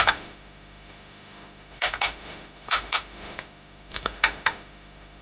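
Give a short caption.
Thin plastic pudding cups with foil lids handled and turned over in the hands: several bunches of sharp clicks and crackles, with quiet gaps between.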